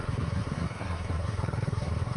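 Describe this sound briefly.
Cub Cadet riding lawn tractor engine running steadily as the tractor is driven along.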